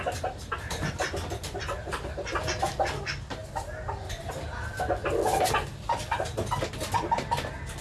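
Rooster clucking in short calls, among scattered light taps and clicks.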